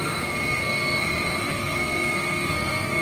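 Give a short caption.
Aircraft engine heard from inside the cabin: a loud, steady drone with a constant high whine over it.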